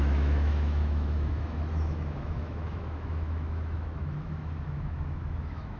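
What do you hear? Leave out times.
Street traffic at an intersection.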